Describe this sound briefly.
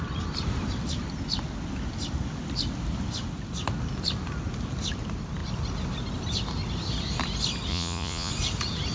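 Outdoor ambience with a steady low rumble.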